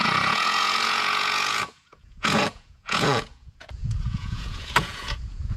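Cordless circular saw whining down after a cut, then running again at full speed for about two seconds before stopping. Two short noises follow near the middle, then a low rumble.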